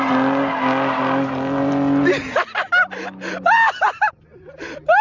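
BMW E30 engine running steadily under throttle with tyres squealing as the car drifts; the sound cuts off abruptly about two seconds in. Short voice sounds follow over a faint, far-off engine hum.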